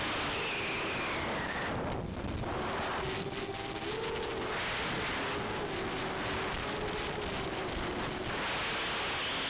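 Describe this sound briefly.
Electric motor and propeller of an FPV model plane, picked up by its onboard camera microphone.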